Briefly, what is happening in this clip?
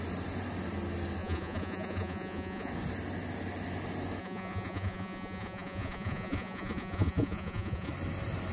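CAT 320C hydraulic excavator's diesel engine running steadily under working load as the machine dumps and swings, with hydraulic working noise throughout.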